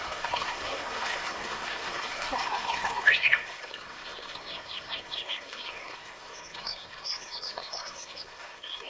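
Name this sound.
birds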